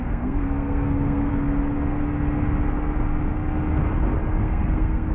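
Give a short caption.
Motorcycle engine running at road speed under a heavy rush of wind and road noise.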